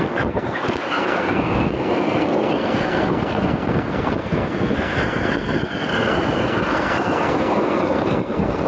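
Wind buffeting the microphone of a moving camera, over the steady roll of longboard wheels on asphalt.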